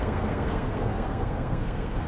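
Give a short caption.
Road traffic along a city street: steady noise of vehicles running.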